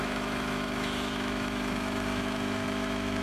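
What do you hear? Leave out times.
Nescafé Dolce Gusto Jovia capsule coffee machine's pump running steadily, a loud, even buzzing hum as it pushes hot water through a capsule and brews into a glass.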